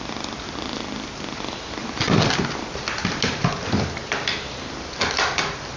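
An exotic shorthair kitten's paws thudding and scrabbling on a cloth-covered table as it pounces, a series of irregular soft thumps starting about two and a half seconds in.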